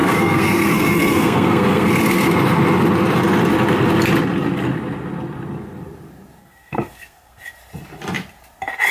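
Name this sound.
woodworking tools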